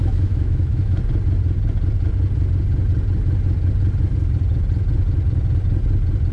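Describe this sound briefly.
Arctic Cat Wildcat Trail 700's single-cylinder engine running steadily at low speed as the side-by-side crawls along a rough dirt trail, heard from on board, with a deep, even engine note and no rises in revs.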